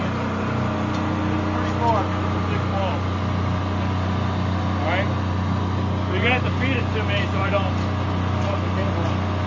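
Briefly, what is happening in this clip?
Steady low hum of an engine running, with a few brief voices over it.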